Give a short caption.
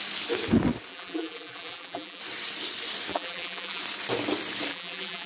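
Chicken pieces sizzling in hot butter with onions and garlic as they sear in a hammered steel wok, stirred with a spatula that scrapes and knocks against the pan.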